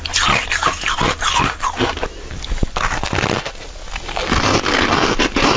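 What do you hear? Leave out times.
Close-miked chewing and crunching of ice in the mouth, dense with sharp crackles.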